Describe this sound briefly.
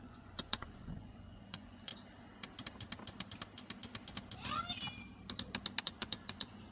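Black Shark Mako M1 gaming mouse's scroll wheel being rolled by a finger.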